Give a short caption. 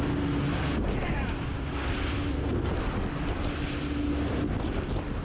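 Blue Wave 2800 Makaira center-console boat with twin 300 outboards running at speed through choppy open sea. Heavy wind buffets the microphone over the rush of spray and waves along the hull, with a steady engine hum through the first two-thirds.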